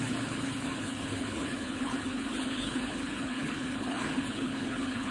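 A steady low mechanical hum, like a motor running.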